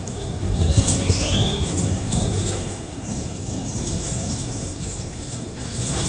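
Birds calling outdoors: short whistled chirps, with a couple of rising sweeping notes about half a second in, over faint background noise and a few light clicks.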